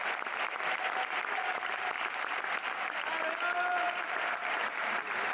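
Audience in a sports hall applauding, with dense, steady clapping after a badminton rally ends.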